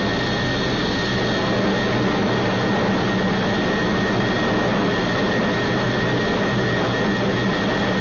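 Jet aircraft noise in high-speed flight past the critical Mach number, the point where the aircraft begins to buffet. It is steady and rushing, with a constant high whine over a low hum.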